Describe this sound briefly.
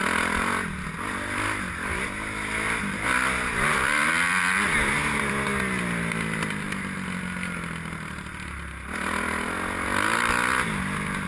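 Kawasaki KX250F motocross bike's single-cylinder four-stroke engine under way, revving up and dropping back again and again as the rider works through the gears and throttle on a dirt track.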